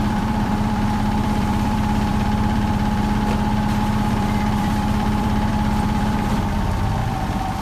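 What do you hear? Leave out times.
Hotpoint WMFUG 942 washing machine spinning its drum at a steady speed, a constant motor whine over a low rumble.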